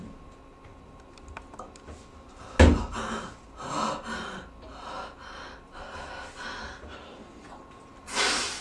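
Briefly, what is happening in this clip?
A woman sobbing.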